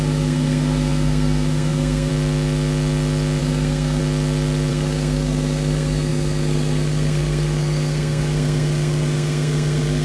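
Steady electrical mains hum in the sound system: a low, unchanging buzz with a stack of evenly spaced overtones.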